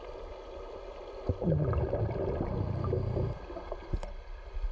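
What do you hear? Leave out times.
Underwater breathing through a BLU3 hookah dive regulator.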